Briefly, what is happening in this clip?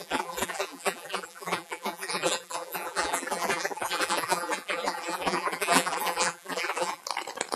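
Rain falling steadily on an umbrella held over the phone: a dense, irregular tapping of drops hitting the fabric close by.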